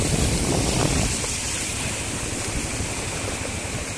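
Steady rushing noise of floodwater pouring across a road, mixed with wind on the microphone.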